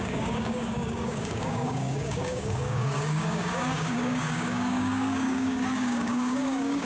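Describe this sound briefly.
Super 2400 rallycross cars racing as a pack, their engines revving hard with the pitch climbing and dropping again and again through gear changes and corners.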